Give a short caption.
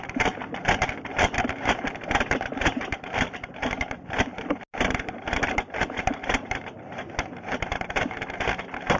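Sewer inspection camera being pushed along a drain pipe on its push cable: a loud, dense, continuous rattling and scraping that starts abruptly.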